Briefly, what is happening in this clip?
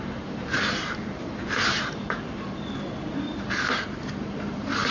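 Kitchen knife chopping chayote (chow chow) on a cutting board.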